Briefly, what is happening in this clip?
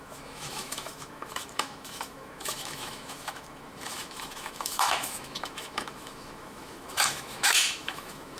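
Irregular sharp clicks and clacks of an ARP9 gel ball blaster's plastic and metal parts as it is handled and its parts are worked.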